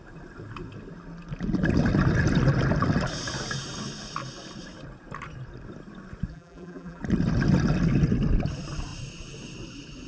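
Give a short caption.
A scuba diver breathing through a regulator underwater.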